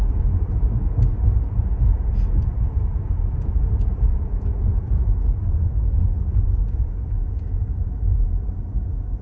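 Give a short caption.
Low road and tyre rumble inside a Tesla's cabin as the electric car drives, with no engine note.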